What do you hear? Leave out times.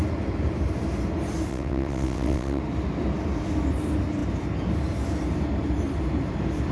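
Inside a moving MTR M-Train subway car.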